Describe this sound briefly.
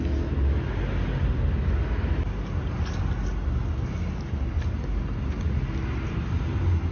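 Steady low rumble of road traffic passing by, with a few light clinks of a spoon and chopsticks against a ceramic bowl.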